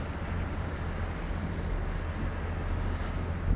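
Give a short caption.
Strong wind buffeting the microphone over choppy harbour water, with the steady low drone of the lobster boat's engine underneath.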